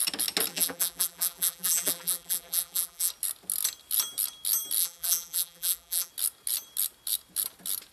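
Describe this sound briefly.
Cordless ratchet motor whirring as it backs a motor mount bolt out of holes whose threads are stripped. It gives a short burst first.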